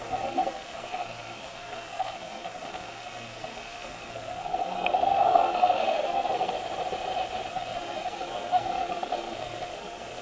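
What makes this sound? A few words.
scuba bubbles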